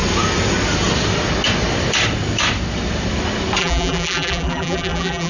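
Five sharp knocks spread over a couple of seconds from about one and a half seconds in, over a steady low hum.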